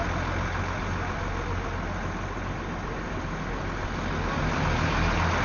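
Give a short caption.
Street traffic: motorbike and vehicle engines running, a steady low engine hum under a general roadway noise, with voices in the background.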